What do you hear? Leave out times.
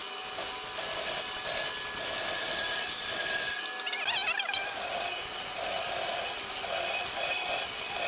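Band saw running and cutting through a wide wooden board: a steady cutting noise with a mid-pitched tone that comes and goes.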